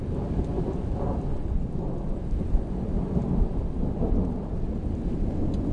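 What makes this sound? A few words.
thunder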